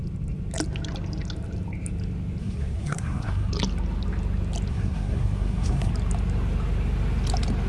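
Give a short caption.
Bathwater sloshing and dripping, with scattered small splashes and drips over a steady low rumble.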